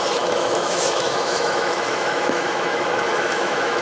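Steady, even hiss of background noise in a vehicle cab at night, with one short click about two and a half seconds in.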